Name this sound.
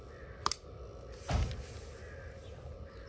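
cordless drill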